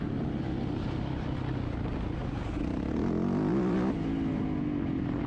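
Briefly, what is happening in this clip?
Yamaha YZ450F's single-cylinder four-stroke engine heard on board, ridden hard around a motocross track: the revs rise and fall again and again as the rider accelerates and backs off.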